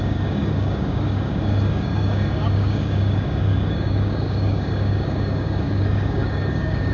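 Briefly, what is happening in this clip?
Steady engine noise heard inside a small aircraft's cabin.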